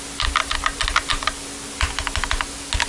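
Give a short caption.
Typing on a Megalodon Volador 75 gasket-mount mechanical keyboard.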